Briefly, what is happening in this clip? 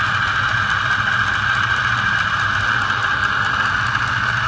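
Small 12 V electric motor driving a homemade magnet crankshaft machine with a flywheel, running steadily with a whirring whine.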